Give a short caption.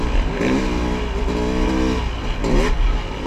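Honda CR500 two-stroke single-cylinder dirt bike engine revving up through the gears and dropping back again and again while riding.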